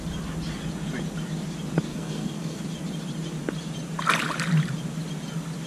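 Water splashing briefly about halfway through as a hooked fish is played at the surface beside a small boat, over a steady low hum, with a couple of faint knocks before it.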